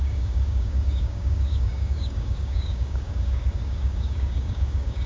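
A low, steady rumble, with a small bird giving several short, falling chirps in the first half.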